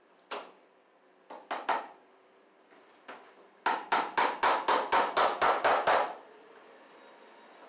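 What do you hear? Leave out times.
Hammer driving a cable staple into a wooden post to fasten electrical cable: a single blow, a few quick taps.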